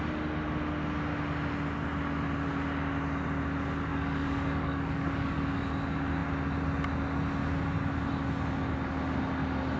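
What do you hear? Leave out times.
Powered parachute's engine and pusher propeller droning steadily overhead.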